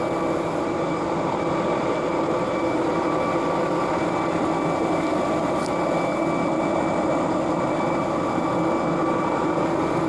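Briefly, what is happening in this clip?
McDonnell Douglas MD 520N NOTAR helicopter in flight: a steady turbine whine over the hum of its main rotor, holding level throughout.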